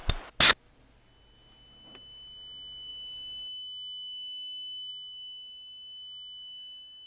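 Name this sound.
soda bottle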